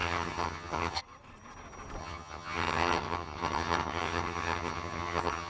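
A 1/10-scale Axial SCX10 RC rock crawler driving over dry grass and dirt: its electric motor and gears whir, and its tyres crunch through the grass. The sound drops away sharply about a second in, then builds back up.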